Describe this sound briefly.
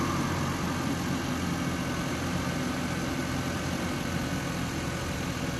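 2020 Chevrolet Equinox's 1.5-litre turbocharged four-cylinder starting up.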